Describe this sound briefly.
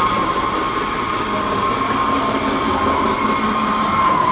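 Model train running along the layout's track: a steady electric-motor whine over the rolling noise of its wheels.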